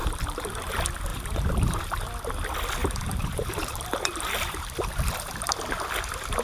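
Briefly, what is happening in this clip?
Kayak paddle strokes: the double-bladed paddle dipping and splashing in the river water, side to side, with wind rumbling on the microphone.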